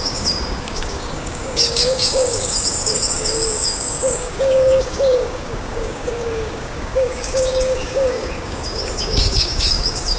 Soundscapes > Nature
20250312 Collserola Birds Quiet Calm
Birds, Calm, Collserola, Quiet